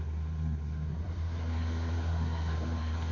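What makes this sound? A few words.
bulldozer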